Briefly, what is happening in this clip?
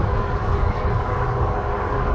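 Riding noise from a Lectric XP folding e-bike moving at a steady pace: wind rumbling on the microphone and tyre noise, with a steady whine held throughout.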